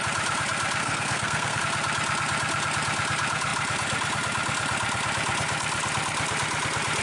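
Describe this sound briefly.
Engine of a large water pump running steadily, draining a lake.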